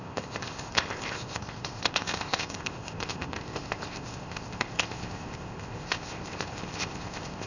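Small paperboard box being opened by hand: flaps and the cardboard insert pulled open, with paper and plastic packaging rustling and crinkling in many small, sharp clicks and crackles.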